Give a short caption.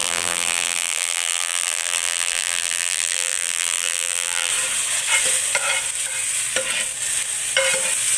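A tempering of onions, round red chillies and cumin sizzling in hot oil, with scattered clinks of a stirring spoon.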